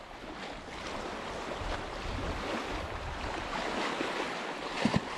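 Wind and small lake waves washing onto a sandy beach, a steady rushing noise, with one short knock about five seconds in.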